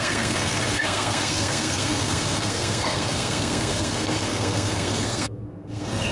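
Chopped onion, garlic and curry leaves sizzling in hot oil in a stainless steel pot, stirred with a steel spoon that taps the pan now and then. The sizzle cuts out briefly near the end, then resumes.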